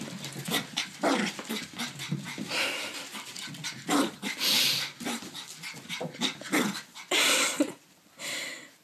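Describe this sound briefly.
Blenheim Cavalier King Charles Spaniel puppy giving short barks and growls with scuffling in between.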